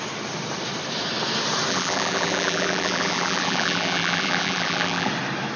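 A vehicle passing on a wet road: the hiss of its tyres swells about a second in and fades again near the end.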